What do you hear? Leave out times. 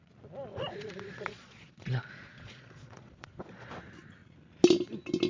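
Short, scattered bursts of a person's voice, with a few light clicks and knocks between them.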